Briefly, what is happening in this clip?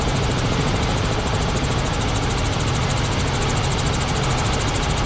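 Steady low drone of a Robinson R66 turbine helicopter's engine and rotors, heard from inside the cabin in cruise flight.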